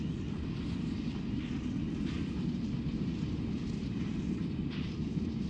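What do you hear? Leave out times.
NSW 59 class 2-8-2 steam locomotive 5910 working a freight train.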